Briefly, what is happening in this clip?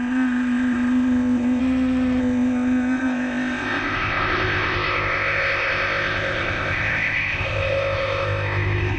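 Suzuki GSX-R600 K4's inline-four engine through a Werx aftermarket exhaust, heard from on the bike at track speed.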